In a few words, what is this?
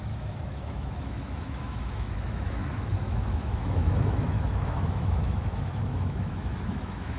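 garden hose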